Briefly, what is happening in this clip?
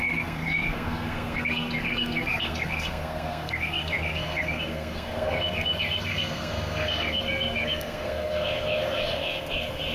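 Small birds chirping in repeated quick trills, over a steady low background rumble.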